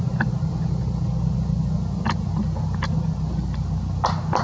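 A steady low engine-like hum, with a handful of short sharp snaps and rustles, the loudest two near the end, as monkeys clamber through leafy branches.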